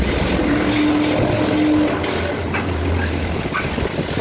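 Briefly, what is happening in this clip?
Road traffic: vehicles passing.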